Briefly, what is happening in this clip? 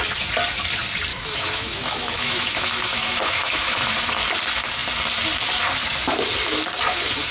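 Giant freshwater prawns sizzling steadily in hot mustard oil in an aluminium kadai, with a few sharp ticks and scrapes of a metal spatula against the pan as they are turned.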